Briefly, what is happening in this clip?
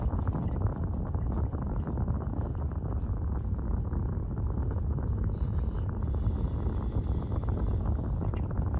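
Steady low rumble inside a car cabin.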